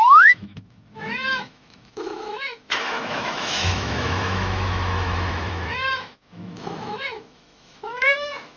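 A cat meowing repeatedly in short calls that rise and fall in pitch. A quick rising whistle-like tone comes at the very start, and a steady rushing noise with a low hum runs for about three seconds in the middle.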